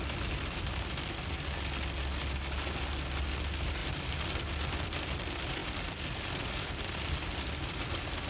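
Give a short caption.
Rain hitting the windshield and roof of a moving vehicle, heard from inside the cab, over a steady low rumble of engine and tyres on the wet road.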